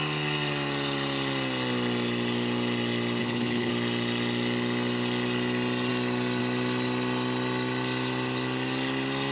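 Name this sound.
fire pump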